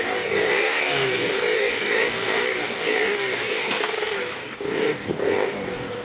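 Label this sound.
motorcycle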